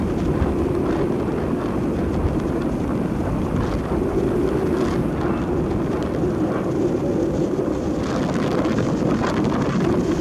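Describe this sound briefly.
Jet engines of an Airbus A321neo airliner heard as a steady rumble while it lands and rolls out down the runway, mixed with wind on the microphone.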